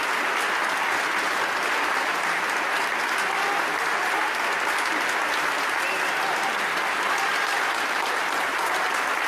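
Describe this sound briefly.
Audience applauding, a dense steady clapping that holds throughout, with voices mixed in among the crowd.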